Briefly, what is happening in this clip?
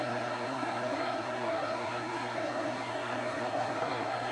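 TIG welding arc hissing in two stretches.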